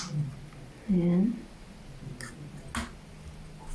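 Sharp plastic clicks from handling a DJI OM 4 smartphone gimbal: the loudest right at the start, a smaller one about two and a half seconds in and another near three seconds. A short hummed 'mm' is heard about a second in.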